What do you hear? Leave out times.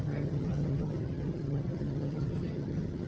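Inside a passenger train carriage: the steady rumble of the train running on the rails.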